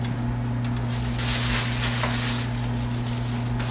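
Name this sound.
plastic bag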